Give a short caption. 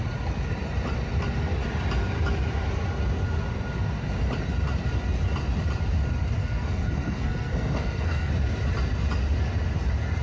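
A passenger train running by.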